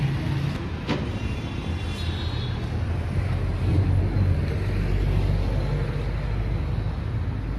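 Road traffic on a busy city street: a steady low rumble of passing cars, trucks and motorcycles, a little louder about three and a half seconds in. A short sharp click sounds about half a second in.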